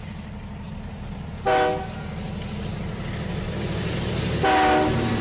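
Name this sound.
train horn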